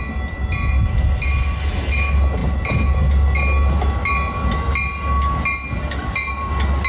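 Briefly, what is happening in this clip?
Metra push-pull commuter train running past, bilevel coaches first and its diesel locomotive at the rear.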